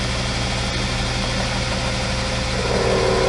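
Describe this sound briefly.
Metal lathe starting up and running steadily as it turns a small hot-rolled steel crankshaft between centres.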